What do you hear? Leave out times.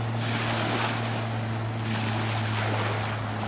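Jet boat powered by a Sea-Doo 215 jet ski engine running at speed, a steady engine drone over the rush and spray of water.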